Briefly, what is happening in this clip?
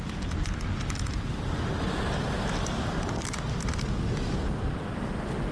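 Road traffic with a steady rush of wind and street noise.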